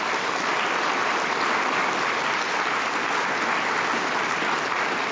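Audience applauding steadily, a dense sustained clapping from a seated crowd.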